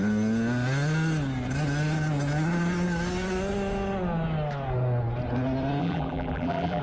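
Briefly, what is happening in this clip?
Dirt bike engine under throttle.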